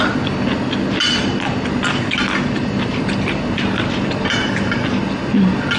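Metal spoon clinking and scraping against a ceramic plate: a string of light, irregular clicks, the sharpest about a second in.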